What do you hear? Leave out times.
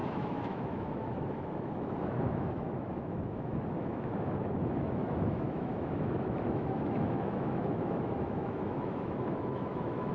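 Blizzard wind howling.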